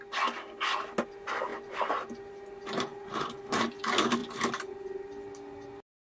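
Handling sounds on a benchtop jointer: a series of irregular knocks and rattles, about two a second, over a steady hum.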